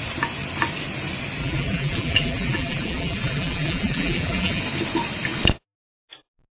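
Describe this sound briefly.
A thin stream from a bathroom faucet trickles faintly into the sink.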